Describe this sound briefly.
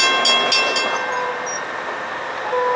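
Distant Florida East Coast freight locomotive horn sounding a chord.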